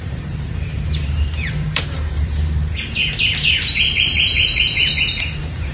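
Small birds chirping, with a fast trill of evenly repeated notes lasting about two and a half seconds from around three seconds in. A single sharp click about two seconds in.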